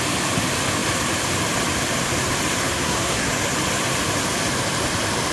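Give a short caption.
Small two-tier mountain waterfall and the stream below it, water rushing steadily over rock.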